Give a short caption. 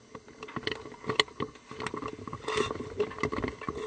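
Choppy sea slapping and splashing against the side of a moving boat.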